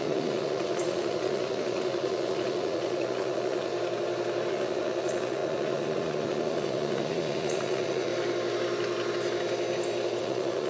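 Steady motor hum with a few fixed low tones, unchanging throughout, with a few faint short high chirps over it.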